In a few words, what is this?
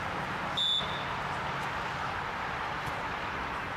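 whistle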